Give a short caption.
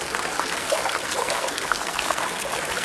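Water ambience: steady flowing, bubbling water with a dense fine crackle.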